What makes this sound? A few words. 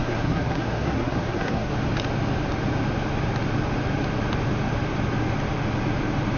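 hum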